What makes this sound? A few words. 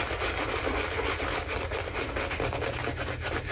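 shaving brush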